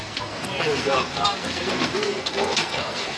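Indistinct voices of people working on a boat deck, with sharp clicks and knocks of gear being handled and a low steady hum that fades in the first half.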